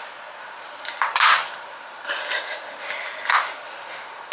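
A few short, sharp clicks or smacks with quiet between them, the loudest about one and a half seconds in.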